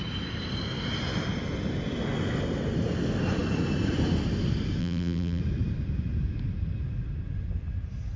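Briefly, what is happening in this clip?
KC-135 Stratotanker's four jet engines coming in to land and rolling past on the runway: a deep rumble under a high whine. The whine bends in pitch as the plane passes.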